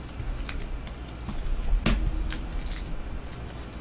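Baseball trading cards being handled and sorted by hand, with short clicks and slides as the cards rub and snap against each other. There is a louder tap about two seconds in.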